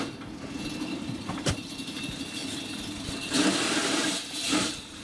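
An engine idling steadily under short rustling swells as woven plastic sacks are handed down into a boat's hold, near the start and again around three and a half and four and a half seconds in, with one sharp knock about one and a half seconds in.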